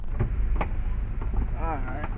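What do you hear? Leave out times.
Heavy rain on a car's windshield and roof, heard from inside the cabin.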